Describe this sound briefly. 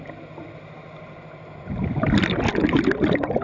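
Scuba regulator breathing underwater.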